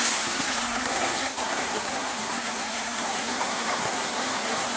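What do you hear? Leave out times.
Water from a tube well running.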